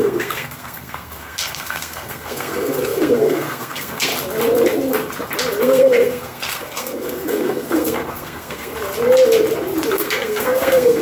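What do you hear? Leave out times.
Domestic pigeons cooing, many overlapping coos following one another almost without a break. Scattered light clicks of beaks pecking feed from a tray run through it.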